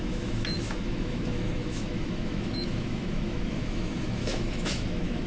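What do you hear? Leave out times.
Touch-panel key beeps from a Canon imageRUNNER 2525/2520 copier as its screen is pressed.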